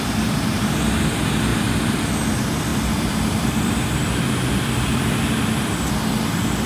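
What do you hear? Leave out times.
Cabin noise of a Cessna 208B Grand Caravan EX low on approach: its single Pratt & Whitney PT6A-140 turboprop and propeller drone steadily. There is a strong low hum and a faint high whine over it.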